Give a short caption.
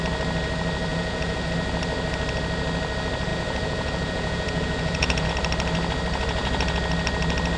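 News helicopter's engine and rotor noise heard from on board: a steady mechanical drone with a low hum and a few constant whining tones.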